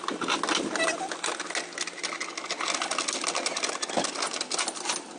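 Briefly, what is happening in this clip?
Small clicks and rattles of wire leads and metal spade connectors being handled and pushed onto the terminals of a new HVAC condenser run capacitor, many quick irregular clicks.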